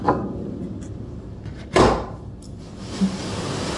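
A single sharp knock on the wooden table about halfway through, as something is set down or bumped near the phone. Faint rustling of handling follows near the end.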